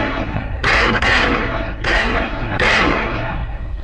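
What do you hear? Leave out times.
Film soundtrack.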